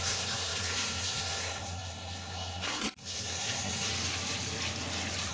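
Water poured in a stream into a large aluminium pot of fried chicken and masala, splashing into the liquid. A little past halfway there is a short rising sound and a sudden momentary dropout, then the pouring goes on.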